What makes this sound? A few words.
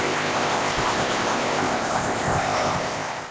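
stream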